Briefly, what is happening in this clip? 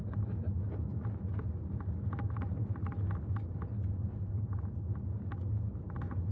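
Car driving, heard from inside the cabin: a steady low rumble of engine and road noise, with many light, irregular clicks and rattles over it.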